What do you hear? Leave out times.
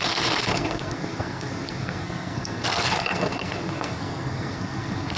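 Plastic wrapper of a packet of sponge-finger biscuits crinkling faintly in three short bouts.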